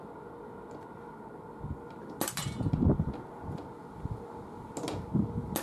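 Two suppressed shots from an Umarex SA10 CO2 blowback pistol, about three and a half seconds apart, each a short sharp crack. Gusty wind buffets the microphone between them with low rumbling surges.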